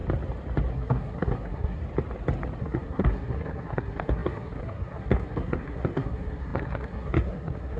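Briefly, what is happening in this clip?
Fireworks going off in quick, uneven succession, many sharp bangs and pops over a steady low rumble of street traffic.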